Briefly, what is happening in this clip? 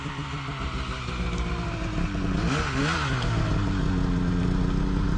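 Two-stroke snowmobile engine running steadily.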